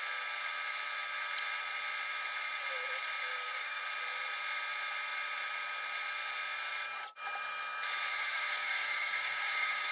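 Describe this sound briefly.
Grizzly G0602 metal lathe running under a dry turning cut on a steel bar: a steady high whine over a constant hiss of cutting.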